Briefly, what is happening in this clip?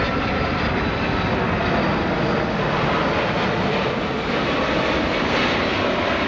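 Boeing 767 airliner's twin turbofan engines at approach power as it flies a landing approach close by: a steady jet rumble with a high fan whine, holding at much the same loudness throughout.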